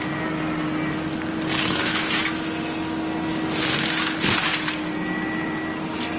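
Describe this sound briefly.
Prinoth M450s-1600 skid steer forestry mulcher running steadily.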